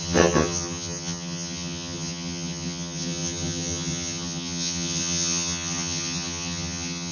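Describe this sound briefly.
Mutton pieces frying in oil in a black wok, a steady sizzle, stirred with a metal spatula that scrapes and knocks against the pan now and then.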